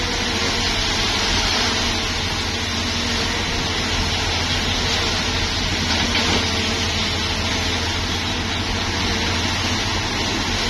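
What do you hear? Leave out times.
Bulldozer's diesel engine running steadily with a constant hiss over a low drone.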